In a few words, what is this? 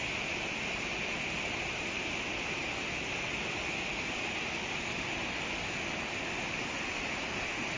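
stream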